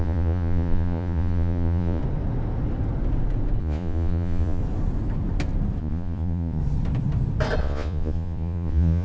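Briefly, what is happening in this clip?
Steady road and drivetrain noise heard inside the cab of a 2010 Ford E-350 cutaway van cruising at highway speed: a continuous low rumble of tyres and engine.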